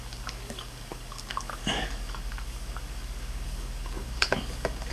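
Dark ale being poured slowly from a bottle into a glass, heard as faint fizzing and scattered small clicks and pops of the foam head.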